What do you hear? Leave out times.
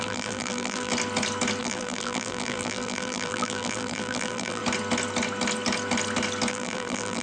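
Model hydraulic ram pump beating.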